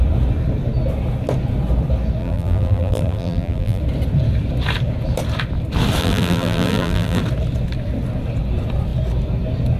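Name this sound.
potting soil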